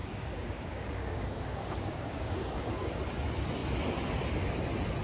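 Ocean surf washing onto a sandy beach, with wind rumbling on the microphone.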